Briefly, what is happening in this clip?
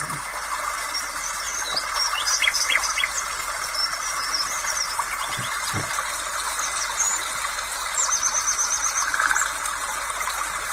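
Birds chirping, with short high trills now and then over a steady faint hiss.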